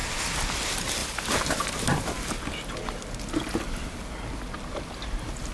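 Rustling and handling noise from a handheld camera moving in the dark, with scattered small clicks and one sharp knock about one and a half seconds in.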